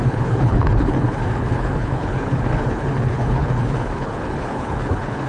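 Steady low rumble of a vehicle running, with a brief louder moment about a second in.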